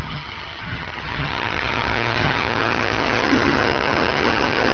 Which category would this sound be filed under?
Sound effects > Vehicles